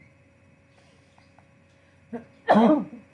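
A man coughing, three harsh coughs in quick succession starting about two seconds in, the middle one the loudest.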